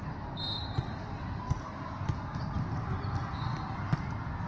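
Busy volleyball hall: a steady din of voices with volleyballs being struck and bouncing. There is a short high referee's whistle about half a second in, and several sharp ball smacks, the loudest near the end as a serve is struck.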